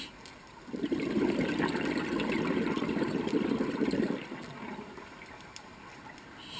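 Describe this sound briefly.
Scuba diver breathing through a regulator.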